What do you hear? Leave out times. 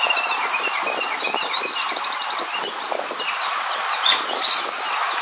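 Many small birds chirping with short, quick calls.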